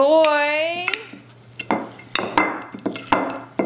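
A short high voice at the start, then a metal table knife clicking and scraping against a ceramic plate as it cuts through a soft cake, with a handful of sharp clinks in the second half.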